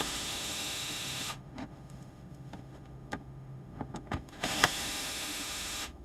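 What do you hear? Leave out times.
Cordless electric screwdriver backing out two screws from the center console trim.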